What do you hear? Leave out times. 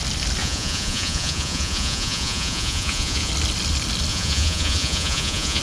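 Catfish pieces deep-frying in a pan of hot oil on a propane camp stove: a steady crackling sizzle over a low rumble.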